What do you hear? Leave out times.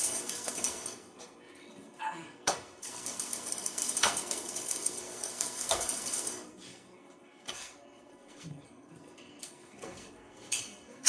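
Electric arc welding on a steel stair railing.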